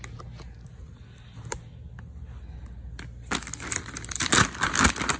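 A plastic shipping bag crinkling as it is handled and pulled open. A few faint rustles and clicks come first, then about three and a half seconds in a loud, continuous crackling starts and keeps going.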